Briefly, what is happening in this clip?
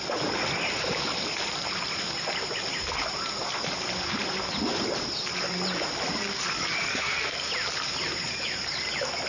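African forest elephants sloshing and splashing through a shallow muddy pool, over a steady high insect drone.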